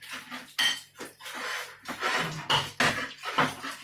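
A spoon stirring a sticky minced pork mixture in a ceramic bowl, scraping, with several sharp clinks as it knocks against the bowl.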